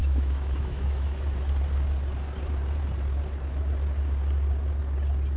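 Steady low rumble of wind buffeting a bike-mounted action camera's microphone while riding a road bike.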